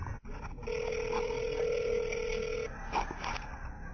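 Telephone ringback tone heard down the line: one steady ring about two seconds long, the signal that the called phone is ringing at the other end. A couple of sharp clicks follow about three seconds in.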